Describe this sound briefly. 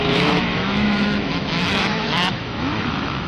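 Several motocross dirt bikes revving hard on the track, their engine pitch rising and falling again and again as they accelerate, shift and back off.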